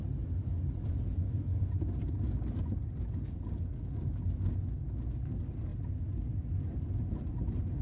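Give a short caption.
Car driving on an unpaved dirt road, heard from inside the cabin: a steady low rumble of engine and tyres, with occasional light knocks from bumps in the road.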